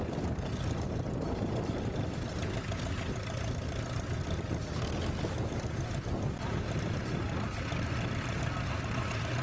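Vintage tractor engine running steadily as it pulls a mounted plough through the soil.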